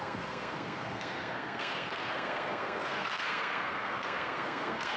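Ice hockey play in a rink: a steady scraping wash of skates on the ice, with a few sharp taps and clacks of sticks and puck scattered through it, echoing in the hall.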